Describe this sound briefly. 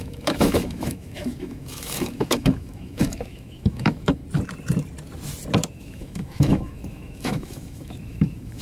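Irregular clicks, knocks and rustling of hands at work in a small boat: a plastic bag and a plastic cooler box being handled as the catch is stowed.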